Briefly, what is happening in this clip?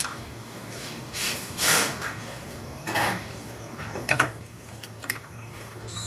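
Cordless DeWalt impact driver driving a number 14 screw into the stop arm frame on the bus body, running in a few short spurts.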